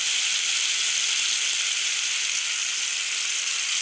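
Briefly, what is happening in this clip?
Marinated chicken pieces sizzling in hot oil and butter in an aluminium kadai: a steady frying hiss.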